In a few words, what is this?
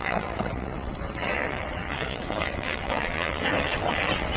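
ice skates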